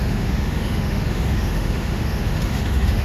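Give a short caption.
Bus engine running steadily under road noise.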